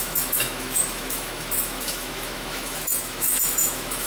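A pet dog whimpering while begging for food at the table: a few short, high sounds, most of them about three seconds in. Light clinks of forks on plates are mixed in.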